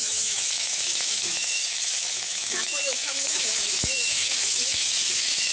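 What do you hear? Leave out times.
Small fish dropped into hot oil in a large wok, bursting into a loud sizzle the instant they go in and frying with a steady, dense hiss.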